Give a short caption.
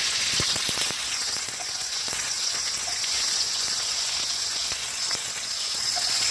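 Sliced marinated chicken breast sizzling in hot oil in a nonstick wok over high heat, a steady frying hiss.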